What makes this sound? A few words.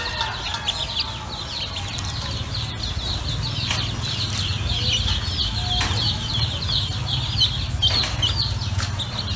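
duckling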